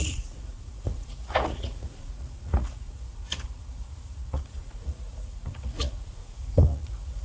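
Footsteps of someone walking, roughly one step a second, each a short dull knock, over a steady low rumble.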